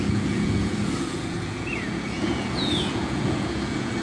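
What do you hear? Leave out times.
Refuse collection lorry's engine running, a steady low rumble, with a few short high chirps over it.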